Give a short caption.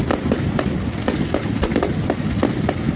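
Fireworks bursting overhead in a rapid, continuous barrage.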